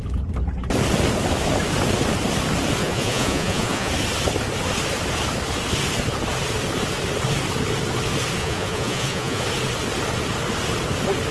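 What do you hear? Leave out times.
A small fishing boat running fast under its 200 hp outboard: loud rushing wind on the microphone and water hissing past the hull.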